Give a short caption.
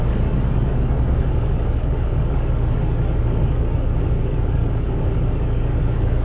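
Vehicle engine idling, heard from inside the stopped cab: a steady, unchanging low rumble.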